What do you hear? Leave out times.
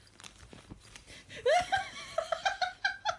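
A person laughing.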